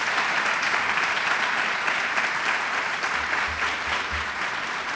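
Audience applauding: many people clapping steadily in a large room.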